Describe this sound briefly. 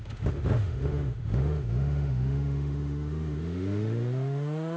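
Motorcycle engine revved sharply a few times.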